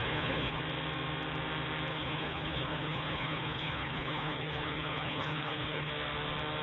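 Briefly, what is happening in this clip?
Ideafly I-Fly4 quadcopter's motors and propellers humming steadily in flight, heard through its onboard camera's microphone.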